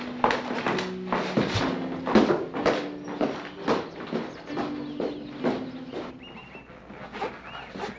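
Footsteps of men climbing a wooden staircase: a steady run of hard-soled steps, about two a second, growing softer near the end.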